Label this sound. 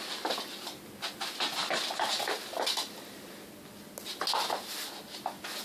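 claws on floor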